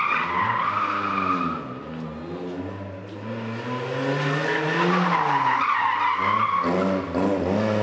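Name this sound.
rally car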